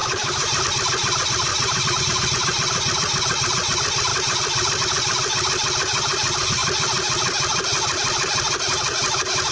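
Electric starter cranking a Cison L4-175 model four-cylinder flathead engine: a short tap, then one long, steady crank. The fuel line is off to clear a flooded engine, and it does not catch.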